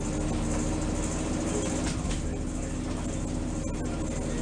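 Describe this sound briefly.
Lobster boat's engine running steadily.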